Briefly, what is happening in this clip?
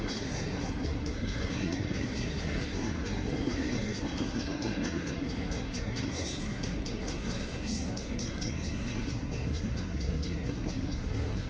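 Double-stack intermodal freight train passing close at speed: a loud, steady rumble of the container well cars.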